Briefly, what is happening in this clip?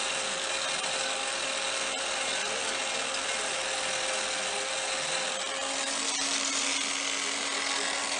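Electric power scraper running, its blade scraping the cast-iron slideway of a surface grinder's saddle to flatten the worn, high spots.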